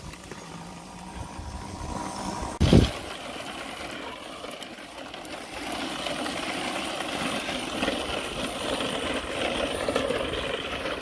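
Electric go kart driven by a car alternator converted into a motor, running along tarmac: a steady mix of motor and tyre noise that grows louder about five and a half seconds in. There is one short thump about two and a half seconds in.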